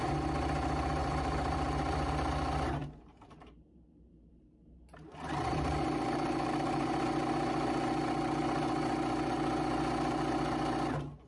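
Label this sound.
sewing machine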